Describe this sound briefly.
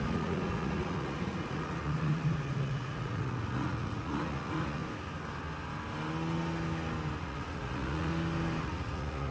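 Snowmobile's two-stroke engine, heard from the seat.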